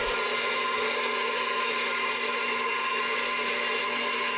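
KitchenAid Professional 5 stand mixer running with a steady motor whine, briefly stirring warm water, honey and active dry yeast in the bowl to proof the yeast.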